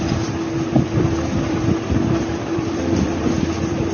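A steady mechanical hum with one held tone and a low rumble underneath, and a faint knock about a second in.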